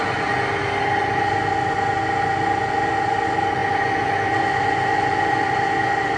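A 2006 Runmaster RUN-330x1000RR precision tool-room lathe running with its lead screw engaged: a steady motor-and-gear hum with a constant whine.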